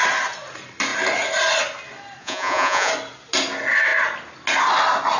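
Long metal spoon scraping against a metal pot as it stirs a thick chicken leto, in about five rasping strokes roughly a second apart.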